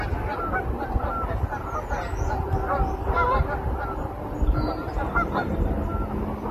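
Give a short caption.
A flock of geese on the water honking, many short calls overlapping throughout, with wind rumbling on the microphone.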